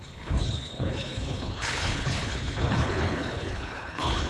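Badminton being played on an indoor court: thudding footfalls and sharp racket hits, with short shoe squeaks echoing in a large hall.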